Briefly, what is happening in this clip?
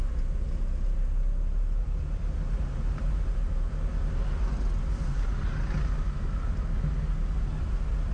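Mitsubishi Lancer Box's 1.4-litre Orion 4G12 four-cylinder engine and road noise heard from inside the cabin while driving in town traffic: a steady, loud low rumble.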